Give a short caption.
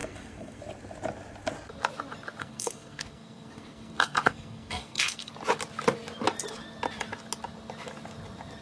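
Clicks, clinks and knocks of small plastic and metal parts being handled as an old table fan is taken apart.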